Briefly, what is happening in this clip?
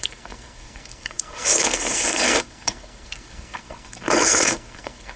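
Close-miked slurping of glass noodles in a thick spicy sauce.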